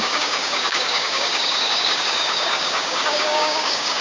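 Insects trilling steadily at a high pitch, faint, in a continuous evenly pulsing buzz. A person's voice ends a word right at the start, and a brief faint tone sounds near the end.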